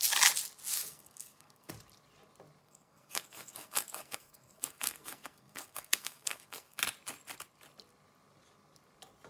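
Hand-held spice grinders being twisted over the pan, first salt and then black peppercorns: crunchy grinding clicks in the first second, then a longer run of rapid clicks from about three seconds in until nearly eight seconds.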